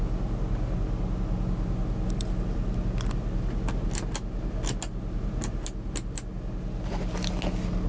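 Proton Perdana V6 engine idling steadily, heard inside the car's cabin. From about two and a half seconds in, a run of a dozen or so sharp plastic clicks comes as the overhead console's switches are pressed.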